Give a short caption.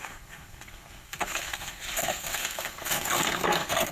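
Hand digging and sifting of volcanic sand: a hoe scraping and crunching into sand and gravel, and grit rattling through a wire-mesh sieve into a wheelbarrow, in short irregular strokes.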